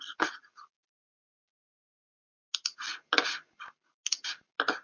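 Computer keyboard clicks, faint at first, then after a two-second lull in irregular runs of typing from about three seconds in.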